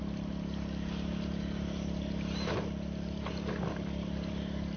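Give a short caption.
Portable petrol generator running with a steady, even drone.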